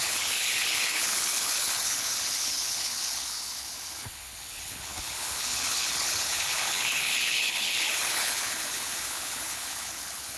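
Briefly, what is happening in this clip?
Lionel postwar O scale steam locomotive and freight cars running round a loop of track.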